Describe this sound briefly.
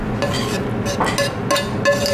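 Metal tongs scraping and clinking against a metal pan as a thick, creamy noodle mixture is pushed out and poured into a paper cup. There are several sharp clinks, some ringing briefly.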